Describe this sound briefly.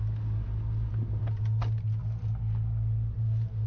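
Boat engines running with a steady low drone, and a few light knocks on the deck.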